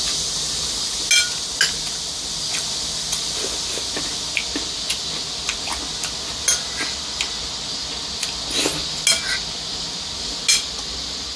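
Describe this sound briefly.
Metal spoon clinking and scraping against a porcelain bowl while food is scooped up, in scattered sharp clinks.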